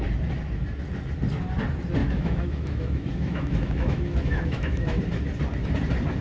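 Steady low rumble of a moving railway carriage heard from inside the coach, with scattered sharp clicks and clatter from the wheels on the track.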